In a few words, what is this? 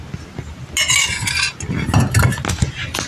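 spoon and pot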